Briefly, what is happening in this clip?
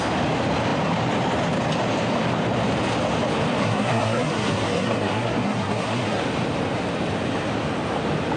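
CSX double-stack intermodal freight train passing close by: the steady, loud rumble of its container well cars' steel wheels rolling on the rails.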